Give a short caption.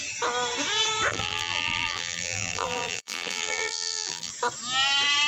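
Goat bleating over and over, a string of long, wavering bleats.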